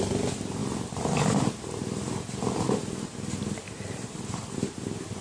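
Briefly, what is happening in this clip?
Bobcat purring, a faint, steady, rapid pulsing purr.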